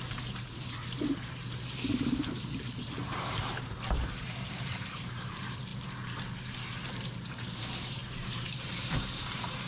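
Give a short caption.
Tap water running steadily into a stainless steel sink and over rockfish being rinsed by gloved hands, with a few sharp knocks as the fish are handled in a plastic basket.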